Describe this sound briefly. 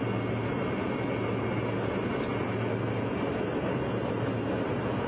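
Steady airliner cabin noise in flight, the drone of the engines and rushing air heard from inside the passenger cabin.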